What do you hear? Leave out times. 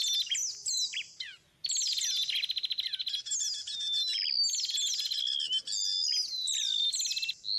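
Bird-lure recording of small songbirds calling without a break: golden-bellied gerygone (remetuk laut), white-eye (pleci) and red-headed prenjak voices layered together. It is a dense mix of quick, high, descending whistles and rapid chattering trills, played as a lure to draw wild birds in.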